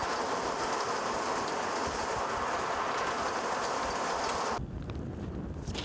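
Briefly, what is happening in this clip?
Strong storm wind rushing over the microphone, a loud, steady noise.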